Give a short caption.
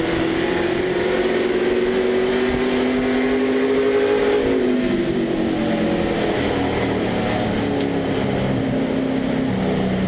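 Race truck's engine heard from inside the cabin at racing speed, its note climbing steadily under power.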